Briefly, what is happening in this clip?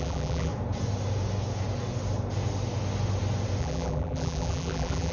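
Compressed-air paint spray gun hissing as it sprays paint, the trigger let off a few times.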